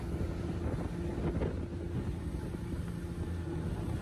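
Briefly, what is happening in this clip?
Fishing boat's engine running under way, a loud steady drone whose note shifts a few times.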